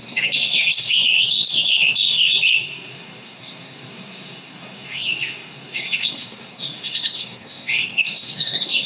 birds chirping in a forest
field-recording, bird, birdsong, birds, forest-birds, bird-chirp, forest, nature, bird-chirping